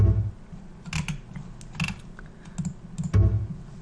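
Sharp clicks from a computer mouse and keyboard on a desk, with two heavier thuds about a quarter of a second and three and a third seconds in.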